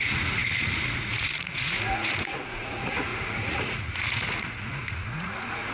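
Stand-up jet ski engine running hard at racing speed, its revs dipping and rising again twice as it rides the chop. Sharp splashes of spray cut in about a second and a half and again about three and a half seconds in.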